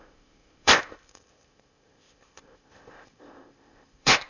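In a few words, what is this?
carbine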